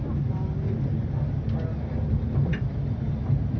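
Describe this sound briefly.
Passenger train running slowly, heard from an open carriage: a steady low rumble of the wheels and coach on the track, growing a little louder, with a few faint clicks.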